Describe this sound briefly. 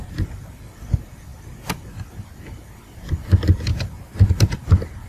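Typing on a computer keyboard.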